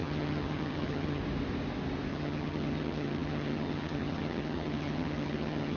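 Bersi B2000 air scrubber's fan running steadily: an even rush of moving air with a low hum underneath.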